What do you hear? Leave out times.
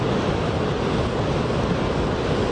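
Ocean surf breaking and washing over a pebble beach: a steady, loud rush of water noise.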